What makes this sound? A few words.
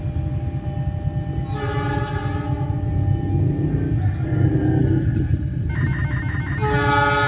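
train horn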